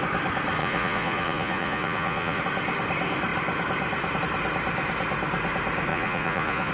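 Homemade oxyhydrogen electrolysis cell with double-helix stainless-steel electrodes fizzing steadily as gas streams off the plates, with its bubbler going in a fast, even pulse beneath the hiss.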